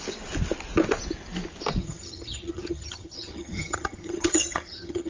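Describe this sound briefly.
Tableware clinking and knocking at a meal.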